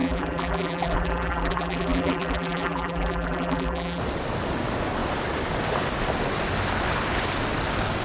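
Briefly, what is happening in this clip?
Boat engines and rushing water on a river, heard as a steady wash of noise over a low hum. The noise swells a few times as boats pass.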